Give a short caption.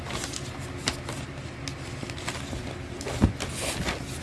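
Paper gift bags being handled and shifted: intermittent rustles and light knocks, a handful of times, over a steady low hum.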